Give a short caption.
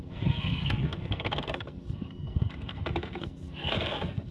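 Gmade Komodo RC crawler's electric motor and geared drivetrain whirring in three short bursts of throttle as it drives through a shallow muddy stream, with water splashing.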